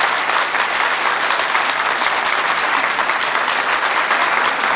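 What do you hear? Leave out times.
A large hall audience applauding steadily, a dense patter of many hands clapping.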